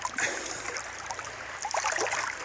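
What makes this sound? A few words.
water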